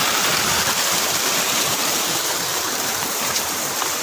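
Steady rushing of flowing stream water.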